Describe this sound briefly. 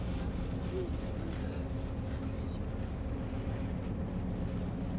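Tour bus engine and road noise heard from inside the cabin while driving: a steady low drone over a hiss of tyres and wind.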